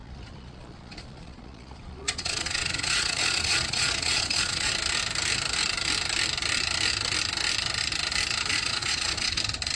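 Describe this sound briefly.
Boat trailer winch winding in its strap as the boat is drawn onto the trailer.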